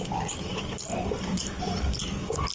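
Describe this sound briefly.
A person chewing and eating rice and prawn curry by hand, close up: a steady run of small, irregular wet mouth clicks and smacks.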